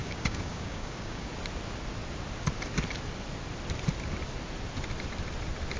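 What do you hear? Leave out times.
Computer keyboard being typed on in a few short runs of key clicks, with pauses between.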